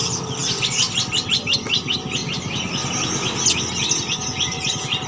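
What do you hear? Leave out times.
Many caged songbirds chirping and twittering together.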